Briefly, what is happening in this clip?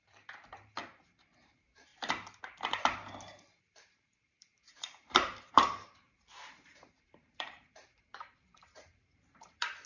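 Scattered metal clicks and clunks of a distributor being handled and lowered into an engine block, its shaft and housing knocking against the block as it is seated, in short clusters with near-quiet gaps between.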